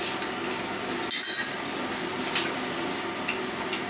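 A metal fork set down on a ceramic plate: one sharp clink with a brief ring about one and a half seconds in, and a fainter tap about a second later.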